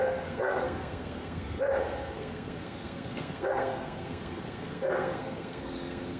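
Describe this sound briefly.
A dog barking.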